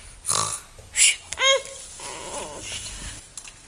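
A child fake-snoring with short, noisy, rasping breaths, then one brief voiced sound rising and falling in pitch a little under two seconds in.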